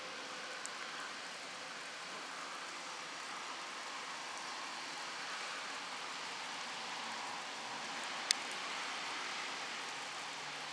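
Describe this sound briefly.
Steady rain falling.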